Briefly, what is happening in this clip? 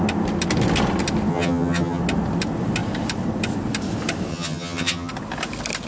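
Mercedes-Benz S63 AMG's 6.2-litre V8 heard from inside the cabin while driving: a steady drone that eases off.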